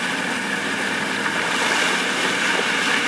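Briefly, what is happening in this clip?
ATV engine running at a steady speed under a steady rushing noise.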